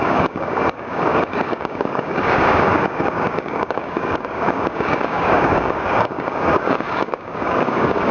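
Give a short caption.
Many fireworks and firecrackers going off at once: a dense, unbroken crackle of overlapping pops and bangs.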